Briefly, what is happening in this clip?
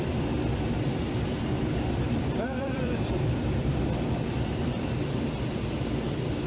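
Steady, loud rush of airflow over a glider's canopy in flight, mixed with the distant drone of the tow plane's propeller engine ahead.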